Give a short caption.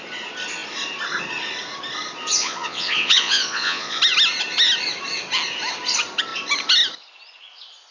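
Various birds chirping and calling, heard in several short clips joined by abrupt cuts.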